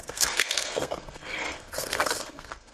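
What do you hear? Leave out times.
Close-up crunching of frozen ice being bitten and chewed.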